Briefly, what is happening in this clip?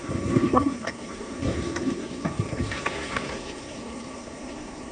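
Kohler Embrook toilet flushing.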